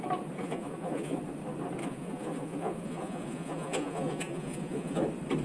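Hand tools and small metal parts clicking and clinking irregularly during engine repair work, with a few sharper clicks in the second half.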